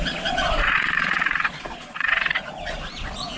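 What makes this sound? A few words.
animal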